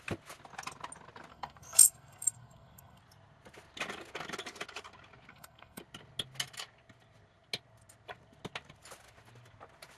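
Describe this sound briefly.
Handling sounds from an old painted wooden washstand as its drawer and cabinet doors are opened and worked: scattered wooden knocks and clicks, metallic clinks of loose hardware, and short stretches of rustling.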